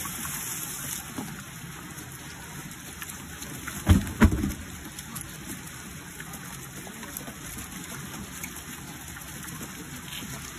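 Live shrimp tipped from a plastic crate splash into a water-filled barrel, then a steady, rain-like crackle and splashing of the packed shrimp at the water's surface. Two dull thumps come about three and a half seconds in.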